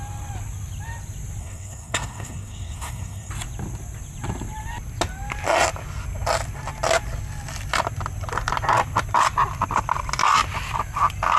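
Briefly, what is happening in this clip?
A cleaver chopping into a banana plant's trunk and its fibrous layers being torn away: irregular sharp chops and snaps, in clusters with quieter stretches between. Hens cluck in the background.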